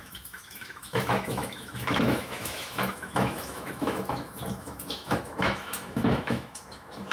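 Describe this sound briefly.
Whirlpool dishwasher in its 65 °C main wash: water thrown by the spray arms splashing irregularly against the dishes and tub walls, heard through the door held ajar.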